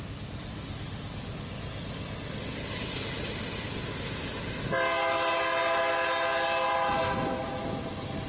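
Low, steady rumble of an approaching diesel-hauled coal train led by GE AC4400CW locomotives. About four and a half seconds in, the lead locomotive's air horn sounds one long blast of a few tones at once, lasting a little over two seconds, a warning for the level crossing.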